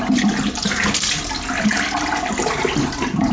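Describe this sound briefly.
Water running from a bathroom sink tap, splashing unevenly, as the face and razor are rinsed between shaving passes.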